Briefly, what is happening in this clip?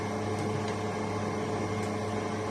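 Steady electrical hum made of several fixed tones, holding level throughout.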